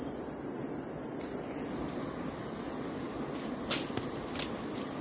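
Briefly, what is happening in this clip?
Insects trilling steadily in a continuous high-pitched drone, with scattered light clicks and taps over a low background rumble.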